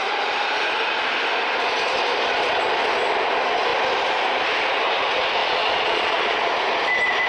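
MARTA Breda-built rapid-transit train pulling out past the platform, with a steady rumble of wheels and motors on the rails. A brief high squeal comes about six and a half seconds in.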